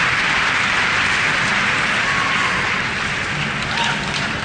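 Arena crowd applauding, a dense, even clapping that slowly fades, with a few separate sharper claps near the end.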